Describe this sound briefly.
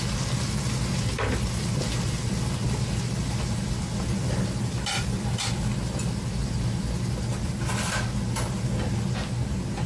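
Diced potatoes and carrots in eggplant tomato sauce sizzling in a skillet as they are stirred and reheated with a spatula, a steady hiss over a low hum.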